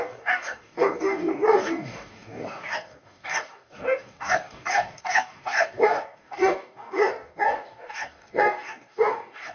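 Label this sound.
dog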